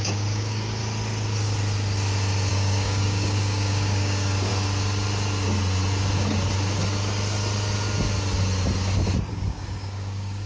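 Komatsu PC40 mini excavator's diesel engine running steadily while the machine is worked on its tracks and arm, a low hum throughout. A few sharp knocks sound about eight and a half to nine and a half seconds in.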